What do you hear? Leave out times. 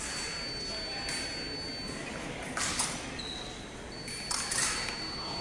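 Épée blades clashing, several sharp metallic strikes with a short ring, over the steady din of a large gym hall.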